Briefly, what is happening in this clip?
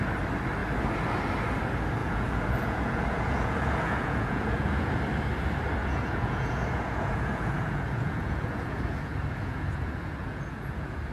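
City road traffic.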